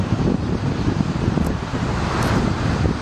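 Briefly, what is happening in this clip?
Steady rushing of a glacial meltwater river at the foot of the ice face.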